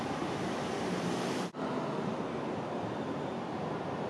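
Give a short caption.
AnsaldoBreda Sirio low-floor trams running on their rails: a steady rolling rumble with thin, sustained high wheel squeals on top.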